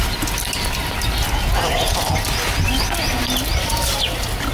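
A troop of gray langurs feeding on grain scattered on a concrete platform: scattered light clicks, taps and scuffles as they pick at the food and shift about.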